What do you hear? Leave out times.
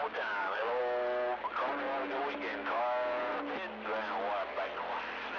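A station's voice coming in over a CB radio's speaker through a haze of static, too distorted to make out words.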